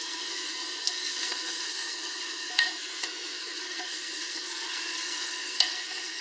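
Pork ribs with onion, carrot and garlic sizzling steadily as they fry in an Afghan kazan while being stirred, the stirring utensil knocking against the pot a few times, sharpest about two and a half and five and a half seconds in.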